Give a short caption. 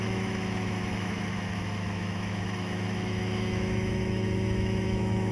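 Ultralight trike's engine running steadily in flight, with wind rushing past the aircraft.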